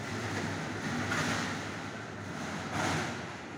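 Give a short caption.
Heated-roller carpet embossing machine running, a steady mechanical rumble and hum from its turning rollers.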